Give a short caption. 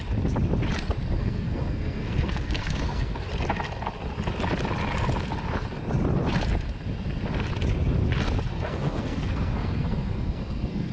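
Mountain bike riding down a dirt forest trail: wind buffeting the microphone and the tyres rumbling over the ground, with frequent rattles and knocks from the bike.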